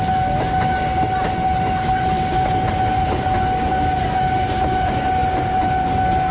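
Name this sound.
train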